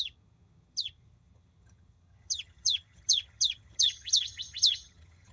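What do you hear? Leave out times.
Bar-winged prinia (ciblek) calling in full voice.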